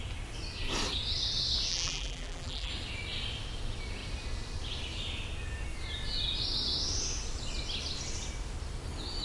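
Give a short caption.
Several songbirds chirping and singing in hardwood woods, their calls coming one after another, over a steady low rumble.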